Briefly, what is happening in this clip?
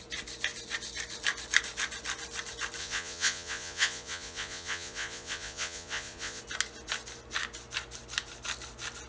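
Pepper mill being twisted.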